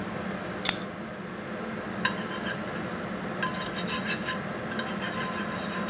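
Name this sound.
frying food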